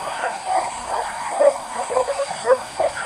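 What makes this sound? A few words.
dog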